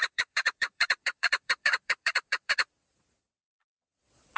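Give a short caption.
Female chukar partridge calling: a long series of clucking notes that begins with a few spaced notes and quickens into a fast, steady run.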